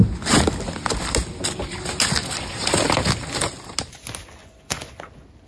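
Footsteps crunching and rustling through dry fallen leaves on rocky forest ground, close and uneven. About four seconds in they drop away to a few faint, sparse steps.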